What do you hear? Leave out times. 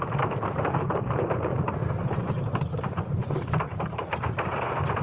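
Sonification of Earth's magnetic field built from ESA Swarm satellite magnetic data.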